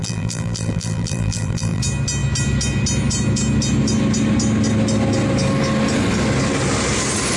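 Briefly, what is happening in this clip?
Griswold mechanical level-crossing bells ringing in quick, even strokes.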